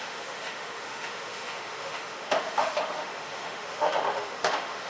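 Steady factory-floor hiss with a low hum, broken a little past halfway and again near the end by a few sharp metallic clicks and knocks as aluminium battery-housing parts are handled with a vacuum suction lifter.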